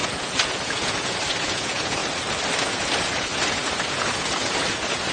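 Steady hiss of rain with faint scattered ticks of drops.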